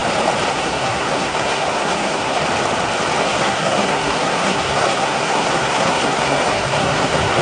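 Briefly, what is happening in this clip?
Fast creek water rushing and splashing over a mossy rock and snagged twigs, in spring flow, a steady loud rush.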